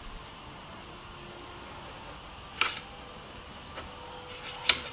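A paintbrush clicking against a plastic watercolour paint box twice, once about two and a half seconds in and once near the end, with a fainter tick in between, as paint is picked up from the pans.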